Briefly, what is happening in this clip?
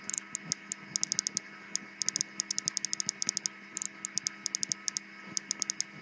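Phone touchscreen keyboard tap clicks in quick runs with short pauses, as a message is typed, over a faint steady electrical hum.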